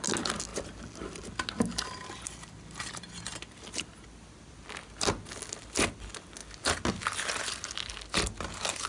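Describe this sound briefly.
Hands squeezing and kneading a large blob of glossy slime mixed with foam beads, giving irregular sticky pops, crackles and squishes, with a couple of quieter pauses.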